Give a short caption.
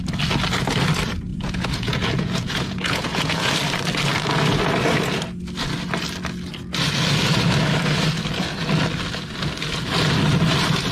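Ice cubes crunching and rattling in a boat's iced fish box as a fish is pushed down into the ice by hand.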